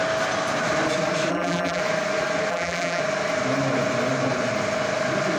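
Pillar drill press running with a steady motor whine while its bit is fed down into a workpiece clamped in a machine vice.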